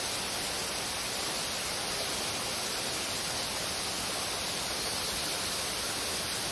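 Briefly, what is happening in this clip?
Steady, even rush of flowing water, with no other sound standing out.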